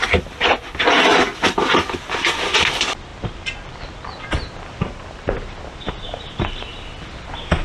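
Crackling and rustling of foam insulation being pulled away from a log roof. After a sudden change, soft footsteps climb through dry leaf litter, with a few faint high chirps.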